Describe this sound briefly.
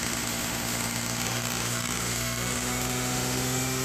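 New Holland tractor's diesel engine running steadily under load, pulling a loaded sugarcane trolley.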